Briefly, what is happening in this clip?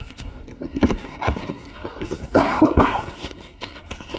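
Corrugated cardboard shipping box being handled and its flaps pulled open, with several sharp knocks and rubs of cardboard.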